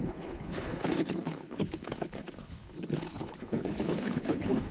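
Irregular crunching and scraping of packed snow and loose ice chunks, with rustling of gloves and a winter jacket, as the stick anchoring a set line is handled at the edge of an ice hole.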